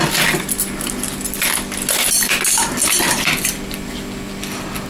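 Steel bicycle spokes from a Brompton rear wheel clinking and rattling against each other and the hub as they are pulled out, in several short spells of light metallic clicks.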